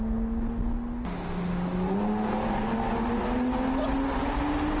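Porsche Cayman S engine under throttle, heard from inside the cabin, its note climbing as the car accelerates. About a second in the sound changes abruptly, and the engine note then rises steadily in pitch through the rest.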